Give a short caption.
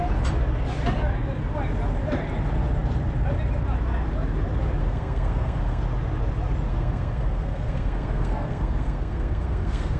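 Steady low rumble of idling diesel semi-truck engines, with people talking faintly in the background and a few sharp clicks.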